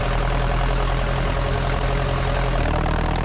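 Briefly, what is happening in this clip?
New Holland T5050 tractor's four-cylinder diesel engine running steadily, heard close to the exhaust stack as the tractor drives.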